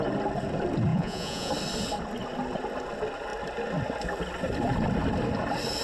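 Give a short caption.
Scuba regulator breathing heard underwater.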